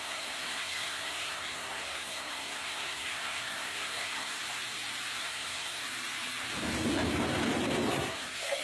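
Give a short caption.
Bath tap running steadily into a tub of shallow water, a constant even rush of water.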